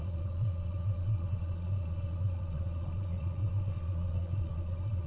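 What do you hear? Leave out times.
Gas fireplace running: a steady low rumble with a faint even hum above it.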